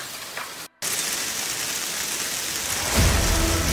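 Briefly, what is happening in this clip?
Steady hiss of a hailstorm downpour falling outdoors.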